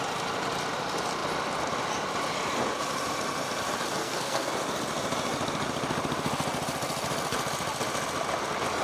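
A small engine running steadily close by, its rapid pulses over a loud rushing noise.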